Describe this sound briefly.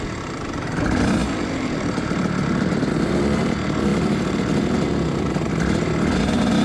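Rotax junior kart's 125cc two-stroke engine idling and being blipped, its revs rising and falling several times.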